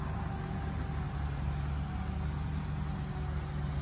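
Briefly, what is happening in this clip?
Heavy diesel earthmoving machinery running, its engine note shifting with load.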